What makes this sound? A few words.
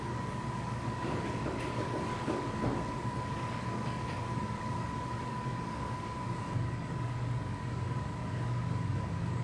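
room noise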